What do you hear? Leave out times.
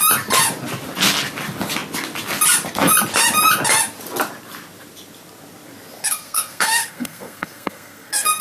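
Chihuahua puppies play-fighting, giving short high-pitched yips and squeals in several quick clusters.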